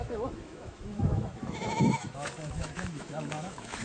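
A single short bleat about two seconds in, the loudest sound here, over the talk of several people.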